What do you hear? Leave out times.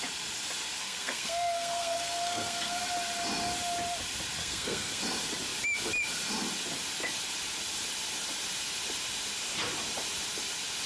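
GWR 4575 class prairie tank locomotive 5526 hissing steam steadily at the platform.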